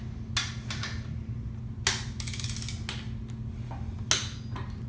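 Click-type torque wrench and socket on a small-block Chevy 350's connecting-rod cap bolts: several sharp metallic clicks about a second apart and a short rattle of ratchet clicks as the bolts are brought up a little at a time toward 45 ft-lb.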